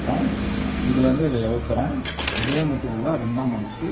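A brief metallic clatter about two seconds in, like small metal items jingling on the sewing table, over a man's voice talking.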